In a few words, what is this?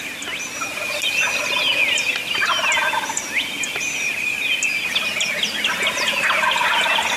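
turkey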